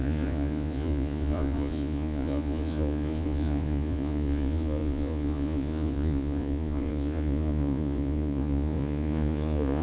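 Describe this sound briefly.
A car engine idling steadily at close range, a constant low hum with no revving, under the chatter of a crowd.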